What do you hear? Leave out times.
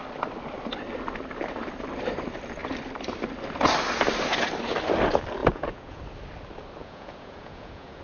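Mountain bike tyres rolling and rattling over a rocky dirt singletrack.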